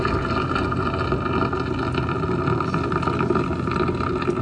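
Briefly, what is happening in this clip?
Hot starchy rice-cooking water draining and trickling through a mesh strainer into a stainless steel sink after boiled rice is poured off.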